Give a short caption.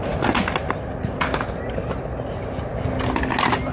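Skateboard clacking on concrete during freestyle tricks.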